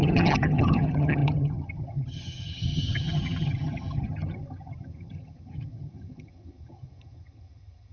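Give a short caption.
Scuba diver breathing through a regulator underwater.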